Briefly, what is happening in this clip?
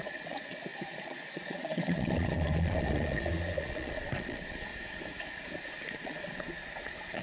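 Scuba diver breathing underwater through a regulator.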